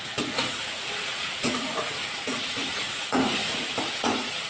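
Sliced onions and green chillies sizzling in hot mustard oil in a kadai while a spatula stirs them. Several sharp clicks of the spatula scraping and knocking against the pan punctuate the steady sizzle, the loudest a little past the middle.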